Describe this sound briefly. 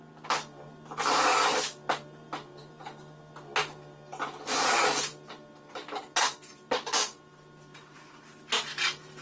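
Workshop handling noise: wooden parts knocked and set down on a plywood workbench.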